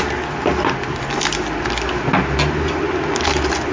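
Plastic packaging crinkling and crackling in the hands as a Shopkins blind basket and its foil bag are opened, with a few sharp clicks and snaps.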